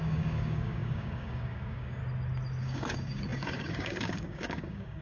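A motor vehicle engine running with a steady low hum that drops slightly in pitch about one and a half seconds in. In the second half come a few sharp clicks of plastic toys knocking together as a hand rummages in a wooden box of toys.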